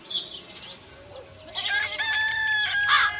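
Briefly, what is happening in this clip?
Small birds chirping in short, high calls throughout.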